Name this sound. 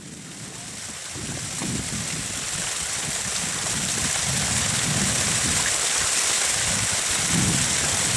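stream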